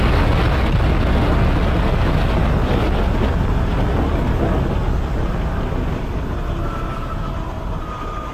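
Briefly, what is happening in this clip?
Riding noise of a Honda SH350i scooter moving through city traffic: a steady rush of wind and road noise over the engine.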